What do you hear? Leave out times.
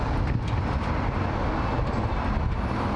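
Steady road and engine noise of a moving motor vehicle, with no speech over it.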